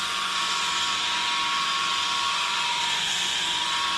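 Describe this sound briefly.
Belt grinder running steadily with a small steel kiridashi blade held against the abrasive belt: a continuous grinding hiss over the motor's steady whine.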